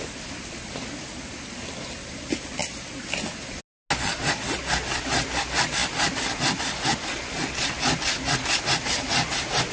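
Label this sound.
machete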